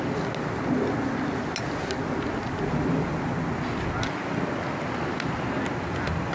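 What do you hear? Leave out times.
Golf clubs striking balls.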